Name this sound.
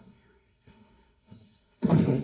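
clunk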